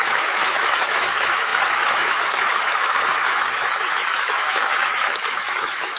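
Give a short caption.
Audience applauding at the close of a speech.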